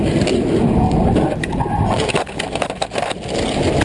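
Ford F-150 pickup being hit and spun by a semi-truck: a heavy, noisy rumble with rapid crunching and rattling cracks, cutting off suddenly near the end.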